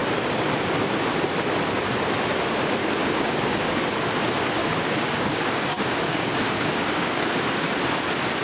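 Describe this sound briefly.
A fast river running over rapids: a loud, steady rush of white water with no let-up.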